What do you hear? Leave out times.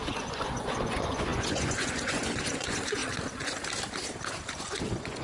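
Bicycle rattling and clicking as it rolls over a paving-block street, with irregular sharp clicks throughout.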